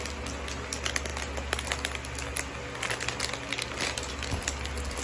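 Clear plastic gift wrapping crinkling as hands handle and pull at it, a run of small, irregular crackles.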